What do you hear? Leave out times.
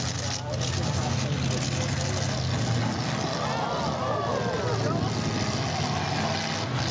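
Demolition derby pickup trucks' engines running, a steady mechanical noise, with crowd voices and shouts over it.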